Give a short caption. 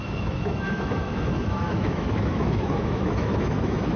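CTA 'L' trains, among them a 5000-series rapid transit train, pulling out of an elevated station platform.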